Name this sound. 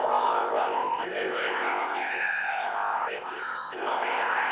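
whistle and shouting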